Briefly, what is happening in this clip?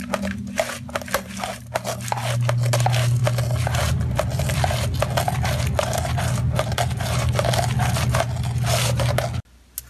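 Scissors snipping and scraping through a thick, gritty tar-based waterproof patch sheet, a long run of quick crunching cuts.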